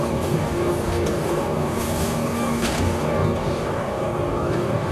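MT54 traction motors of a JNR 189 series electric train growling under power, heard inside the Moha 188 motor car as steady droning tones over the running rumble of the train.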